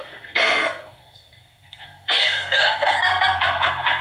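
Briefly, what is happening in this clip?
A young woman's hiccups.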